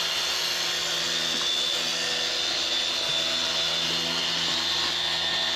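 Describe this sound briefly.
Handheld electric sander running steadily on a sailboat's fiberglass hull, an even motor whirr with a constant pitch.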